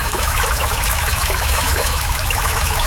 Genappe, Belgique - Cala river
The Cala river is a small river, flowing from Genappe to Court-St-Etienne. It's an industrial landscape approaching the big road called avenue des Combattants.
Genappe, Belgium, 30 August, ~09:00